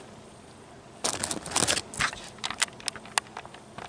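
Irregular crunching and crackling of dry leaf litter and twigs underfoot, a rapid run of short crunches starting about a second in and thinning out near the end.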